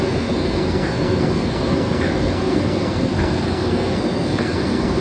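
Steady drone of electric-motor centrifugal pumps running, with a faint high tick repeating a little more than once a second.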